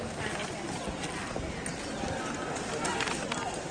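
Footsteps on concrete steps as several people climb, with faint voices talking in the background.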